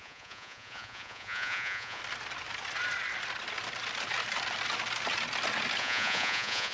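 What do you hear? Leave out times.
Crows cawing.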